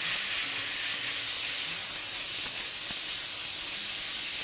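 Green figs sizzling in hot oil in a large kadai just after being added: a loud, steady hiss, with a metal spatula stirring through them.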